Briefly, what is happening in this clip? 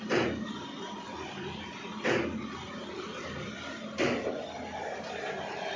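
Corrugated board sheet cutting machine running.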